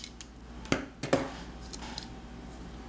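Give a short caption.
Light clicks and clinks of small plastic and metal parts as an RC car's rear hub and hex adapter are worked with a metal pick.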